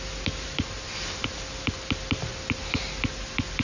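Stylus tip tapping on a tablet's glass screen during handwriting: a quick, irregular series of light clicks, about three a second.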